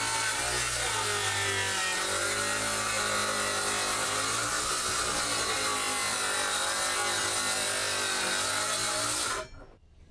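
DeWalt circular saw cutting through a sheet of plywood along a track guide, its motor pitch wavering under load. The sound cuts off about nine seconds in as the cut finishes, leaving a few faint ticks.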